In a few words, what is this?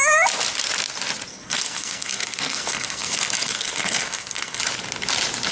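paper crumpling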